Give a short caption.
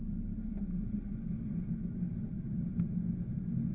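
Railroad motorcar (speeder) running along the track: a steady small-engine drone with the clatter of steel wheels on rail, clicks and knocks at the rail joints.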